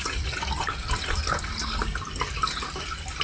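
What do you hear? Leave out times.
Water in a goldfish tank dripping and trickling: many small irregular plinks over a low steady hum.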